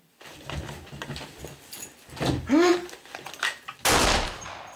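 Rustling and knocking from people moving about and handling things at a table, with a brief rising pitched sound about two and a half seconds in and a loud, noisy half-second burst about a second later.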